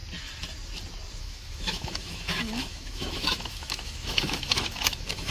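Scattered light taps and rustles of small plastic milk bottles being handled on a plate, with a tissue rubbing on the mat.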